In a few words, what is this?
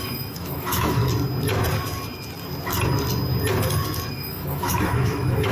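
packing machine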